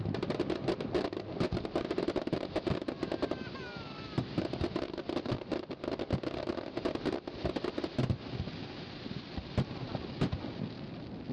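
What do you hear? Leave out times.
Aerial fireworks shells bursting in quick succession.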